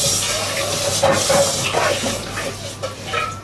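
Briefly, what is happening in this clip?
A small plastic toy car is handled and set down on a tile floor.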